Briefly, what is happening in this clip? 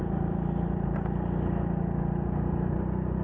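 Go-kart engine running hard through a race lap.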